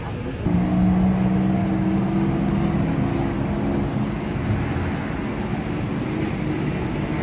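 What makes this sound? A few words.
engine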